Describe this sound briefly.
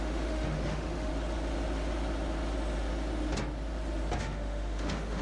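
Bobcat skid steer engine running steadily.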